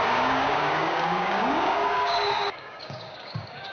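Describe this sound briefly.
Game sounds in a gym: a basketball dribbling on the hardwood court and voices shouting.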